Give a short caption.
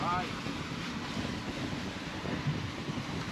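Twin outboard motors running as the boat trolls, over the rush of its wake, with wind on the microphone.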